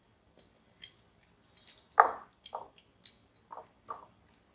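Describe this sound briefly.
Silicone pastry brush spreading soft butter inside a ceramic loaf pan: about a dozen short, irregular brushing strokes.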